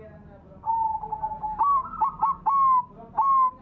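Zebra dove (perkutut) cooing: a held note about a second in, then a quick run of short clipped coos and two longer drawn-out coos that close the phrase.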